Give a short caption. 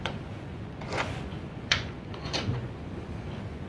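Metal hand tool clinking and tapping against the aluminium clutch cover and its bolts of a Yamaha YBR 125 engine: scattered light metallic clicks, about a dozen at irregular intervals, some in quick pairs.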